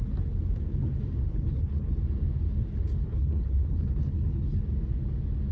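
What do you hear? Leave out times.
Steady low rumble of a car driving.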